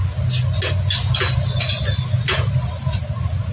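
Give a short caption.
Metal hand-tool clicks and clinks on a motorcycle engine under assembly, as a long T-handle tool is worked in the engine.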